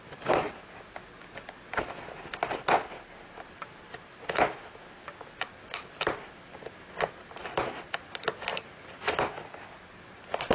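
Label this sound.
craft knife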